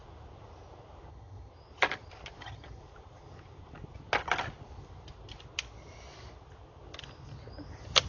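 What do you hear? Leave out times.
Scattered metallic clinks and knocks of hand tools, sockets and bits being picked up and set down in a plastic tool tray.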